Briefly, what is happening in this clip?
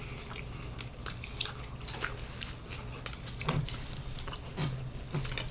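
Close-miked chewing of cheeseburger mouthfuls: soft, wet mouth clicks and smacks at irregular intervals, over a steady low background hum.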